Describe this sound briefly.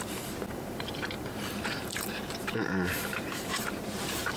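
A person chewing a mouthful of chicken bacon ranch pizza, faint, with many small mouth clicks.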